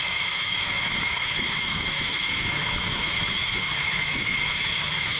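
Thunderbirds F-16 fighter jets' engines idling on the ground, a steady high-pitched jet whine.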